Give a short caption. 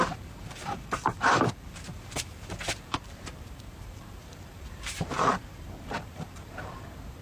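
Irregular handling sounds: soft taps, knocks and rustles as thin crepes are lifted and laid down on a cutting board. About a dozen short sounds.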